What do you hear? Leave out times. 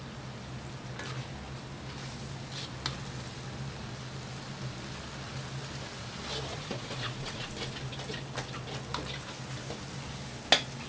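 Shrimp and vegetables sizzling in a wok over a gas burner, with a steady low hum from the range and a ladle clinking and scraping against the wok.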